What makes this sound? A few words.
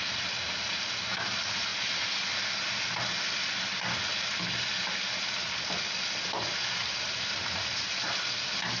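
frying pan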